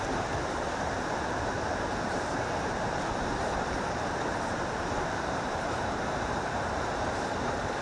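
Steady rushing of flowing water in a small canal, an even unbroken wash.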